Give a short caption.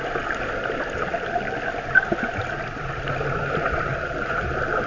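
Muffled underwater noise picked up by a camera in its waterproof housing: a steady rushing hiss and low rumble, with scattered faint clicks.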